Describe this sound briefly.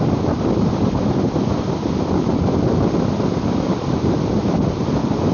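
Passenger train running at speed, heard from an open carriage window: a steady rush of wheels on rails and air, with wind buffeting the microphone.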